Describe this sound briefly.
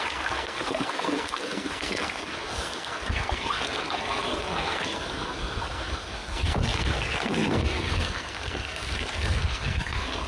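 Hands splashing and sloshing in shallow pond water while clearing mud and sticks from a beaver-clogged culvert grate, over a steady wash of water.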